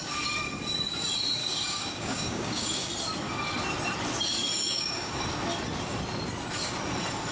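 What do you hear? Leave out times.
Narrow-gauge tourist train rolling along the track: a steady rumble of the cars with steel wheels squealing against the rails in many short, high shrieks at shifting pitches.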